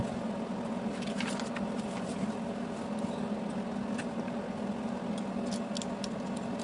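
Plastic Lego bricks of a small catapult model clicking faintly as hands fit and handle the pieces: a few scattered clicks over a steady background hum.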